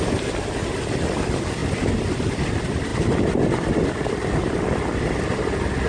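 Kubota tractor engine running steadily, with a brief louder swell about three and a half seconds in.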